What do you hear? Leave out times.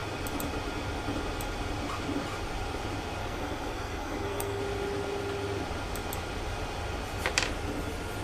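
Steady hum of fans with a couple of light knocks as a filament spool and boxes are handled on a workbench.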